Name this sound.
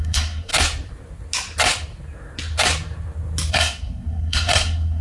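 airsoft gun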